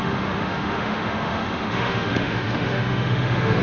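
Steady road traffic, with vehicle engines passing and a low engine hum growing slowly louder over the second half.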